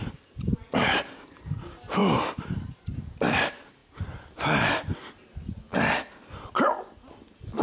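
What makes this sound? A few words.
breathing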